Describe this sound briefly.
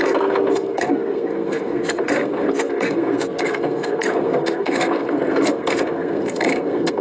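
A tap being turned with a crescent wrench through a stripped spark plug hole in a vintage outboard's cylinder head, cutting new threads: irregular metallic clicks and scraping from the tap and wrench, over a steady background hum.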